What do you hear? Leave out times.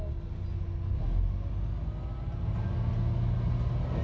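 MAZ 203 low-floor city bus under way.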